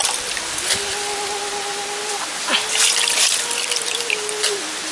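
Hands sloshing and rummaging through live June beetles in a bowl of water and a plastic basket: short splashes and rustling clatters a few times. Under them runs a steady hum that wavers slightly and drops lower near the end.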